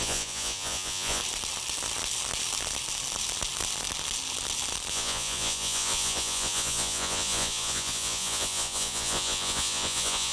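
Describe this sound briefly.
Stick (SMAW) welding arc from a 1/8-inch E7018 electrode at 135 amps on half-inch steel plate, crackling and sizzling steadily as a fill bead is run.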